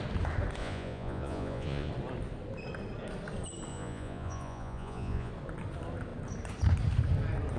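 Table tennis ball clicking off paddles and the table in a rally, with a pause in the middle before a serve and play resuming near the end; a few short high squeaks about three to four seconds in. A murmur of voices in a large echoing hall runs underneath.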